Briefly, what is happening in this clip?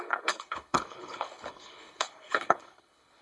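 Objects being handled and set down.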